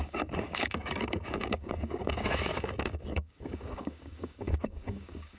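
Water sloshing and splashing around a spearfisher moving through shallow water, with many sharp clicks, knocks and rustles as grass and leaves brush past; the sounds die away near the end.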